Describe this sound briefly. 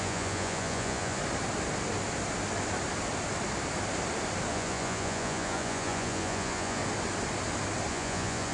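Water pouring over a river weir: a loud, steady, unbroken rush.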